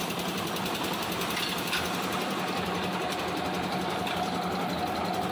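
Lift-type concrete mixer's engine running steadily. A steady higher whine comes in about halfway through.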